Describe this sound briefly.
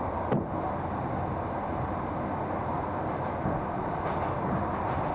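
Suburban electric train running at speed, heard from inside the carriage: a steady noise of wheels on rails, broken by a few sharp knocks.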